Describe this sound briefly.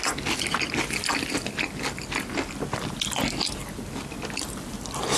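Close-miked eating: crisp crunching bites and chewing of battered, deep-fried giant chili peppers, with rapid crackles from the fried batter and a couple of louder, longer crunching bites.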